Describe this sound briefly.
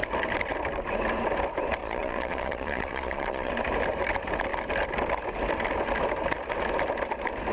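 Axial Deadbolt RC trail truck driving over snow, heard from a camera mounted on the truck: its electric motor and drivetrain gears give a steady whine, with frequent small knocks and rattles from the chassis.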